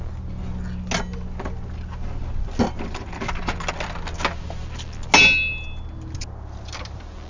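A bunch of keys jangling and clinking with scattered metallic clicks, typical of keys being hooked and drawn out through a letterbox, with one loud ringing metallic clink about five and a half seconds in. A low steady hum runs underneath.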